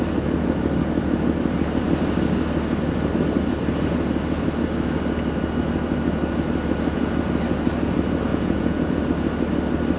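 Steady low drone of a freight ferry's engines and machinery, heard from the open deck while under way, with a faint high steady whine above it and wind buffeting the microphone.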